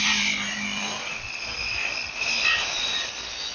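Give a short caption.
Angle grinder with a thin cloth buffing wheel polishing a welded metal staircase joint, running loud and steady with a rough rubbing hiss and a high motor whine.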